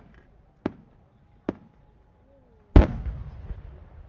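Three sharp firework reports less than a second apart. About three seconds in comes the much louder boom of a large aerial shell bursting, its low rumbling tail fading slowly away.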